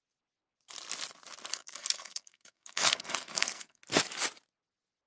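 Cross-stitch kit packaging crinkling and rustling as it is handled, in a run of bursts that starts about a second in and stops about four and a half seconds in.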